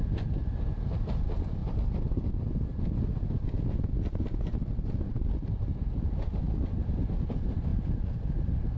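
Bass boat running across the lake under its outboard motor: a steady drone mixed with wind noise on the microphone.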